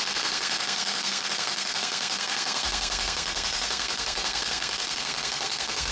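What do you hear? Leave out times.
G&G GR4 G26 pneumatic-blowback airsoft electric rifle firing on full auto.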